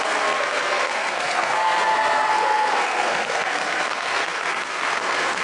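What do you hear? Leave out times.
Audience applauding, a dense, steady clapping that carries on without a break.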